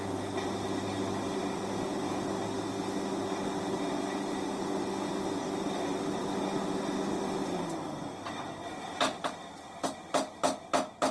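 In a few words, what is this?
power hammer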